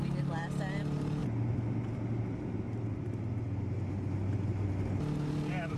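Subaru EA82 flat-four engine running, heard from inside the wagon's cabin. It holds a steady hum whose note drops lower about a second in and rises again about four and a half seconds in.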